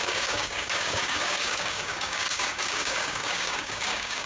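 Long latex twisting balloons squeaking and rubbing against each other and against the hands, with irregular squeaks throughout, as a balloon is rolled through a twisted joint.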